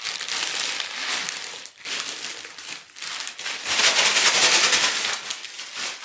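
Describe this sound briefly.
Plastic bag of ice chips crinkling and rustling as a beagle tears at it and drags it, with ice chips clicking and clattering as they scatter across a rug and wooden floor.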